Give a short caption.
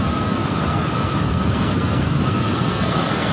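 Ocean surf breaking and washing up a sandy beach in a steady, continuous wash, with wind rumbling on the microphone. A faint steady high tone runs underneath.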